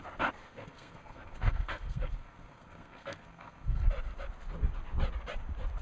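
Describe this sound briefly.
Dogs panting in quick, rhythmic breaths as they play.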